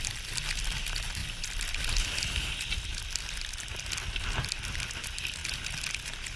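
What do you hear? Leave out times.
Skis sliding and scraping over snow during a downhill run, a steady crackling hiss.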